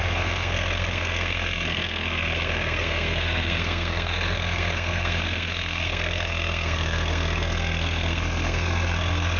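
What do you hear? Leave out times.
Massey Ferguson tractor's diesel engine running steadily under load while it pulls an MP (mouldboard) plough through the soil.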